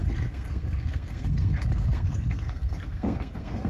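Wind buffeting the microphone in uneven gusts of low rumble, with one short knock about three-quarters of the way through.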